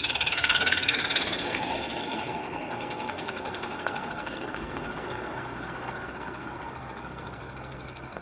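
Small live-steam garden-railway locomotive running with a rapid, even chuffing beat, loudest in the first two seconds and then fading steadily as it moves away.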